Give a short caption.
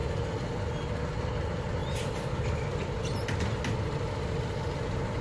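Bus engine running steadily at low revs, heard from inside the cab as the bus moves slowly.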